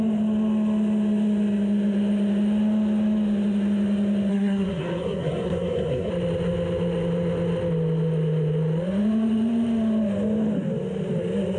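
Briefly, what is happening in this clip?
FPV quadcopter's brushless motors and propellers whining loudly, close to the onboard camera's microphone. The pitch drops and climbs again several times as the throttle is eased off and pushed back.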